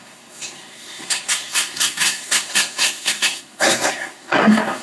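Aerosol shaving cream can hissing as foam is sprayed into a palm, in two spurts near the end. Before that comes a quick run of soft rhythmic ticks, about five a second.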